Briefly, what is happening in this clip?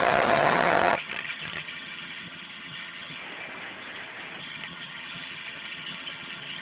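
Freight train rolling past a level crossing, a steady rumble of wheels on rail.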